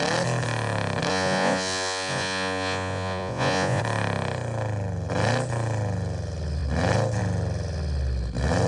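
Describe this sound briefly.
Subaru Impreza WRX STI (GD)'s turbocharged flat-four engine free-revving at a standstill through an aftermarket sport exhaust (downpipe with high-flow catalytic converter, titanium cat-back, carbon tips). It gives repeated quick throttle blips, each rising and falling in pitch, and drops back to idle between them.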